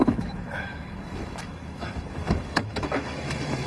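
Car sounds right after a hard stop: a quick rattle of clicks at the start, then several single sharp clicks and knocks over a low steady hum.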